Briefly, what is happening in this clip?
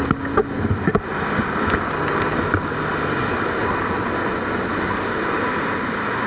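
Jet ski engine running under way, its pitch rising and falling, over a steady rush of wind and water at the mounted camera. Sharp knocks break in.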